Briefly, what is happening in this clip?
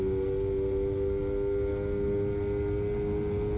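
Motorcycle engine accelerating at speed.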